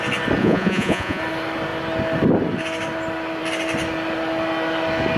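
Electric train approaching along the track at a distance, giving a steady whine of several tones over a rough rumble.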